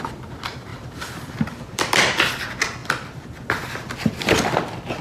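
Paper pages of a large picture book rustling and flapping as they are turned and handled, with a sharp crackle about two seconds in and a longer run of rustling a little before four seconds.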